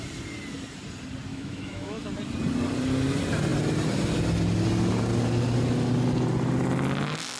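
Ford Mustang engine as the car accelerates past, loudest in the second half and cut off abruptly at the end.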